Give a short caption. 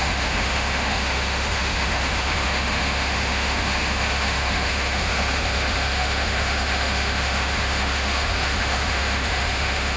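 Vintage Red Wing marine inboard engine running steadily at an even speed.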